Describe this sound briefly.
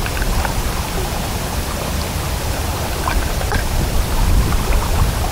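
A river in flood flowing and swirling past the bank.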